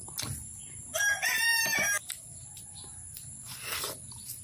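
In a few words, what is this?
rooster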